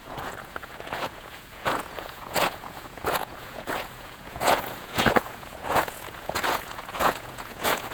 Sound effects > Human sounds and actions
Footsteps - PebbleBeach - Tottori Japan - Binaural
Me walking on an pebble beach in Tottori, Japan.
beach, field-recording, binaural, walk, japan